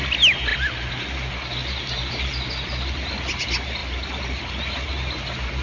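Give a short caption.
River water rushing and splashing over rocks in a steady torrent with a strong low rumble, while small songbirds chirp and twitter now and then: a few short calls early on.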